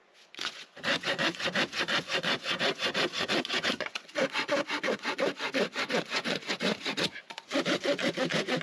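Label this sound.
hand saw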